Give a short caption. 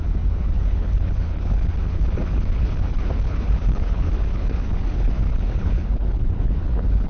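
Loud, steady engine and road rumble inside a vehicle driving at highway speed, picked up by a dashboard camera.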